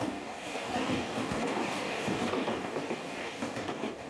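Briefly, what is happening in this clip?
Electric trains passing on the Tobu line.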